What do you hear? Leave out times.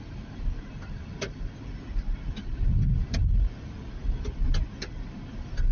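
Road noise inside a moving car on a highway: a steady low rumble of tyres and engine, with scattered small clicks and a few louder low thumps early on.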